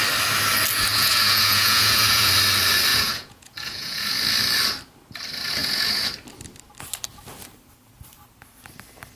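Model Power HO-scale electric toy train running on its track, its small motor and gears whirring steadily. The sound cuts out about three seconds in, starts again twice briefly, and after that only scattered light clicks are heard.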